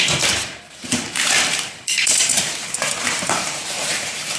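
Packing tape being ripped off a cardboard box in a few rasping pulls, then the cardboard flaps being pulled open with several sharp clicks and crinkles.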